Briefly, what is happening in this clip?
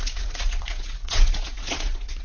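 Foil wrapper of a Donruss Optic football card pack crinkling and crackling as it is torn open.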